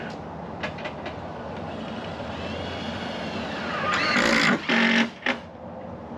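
Cordless drill driving screws into oak fence boards: two short runs, about four and four and a half seconds in, over background noise that slowly grows louder.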